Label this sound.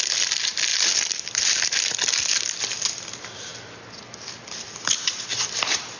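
packaging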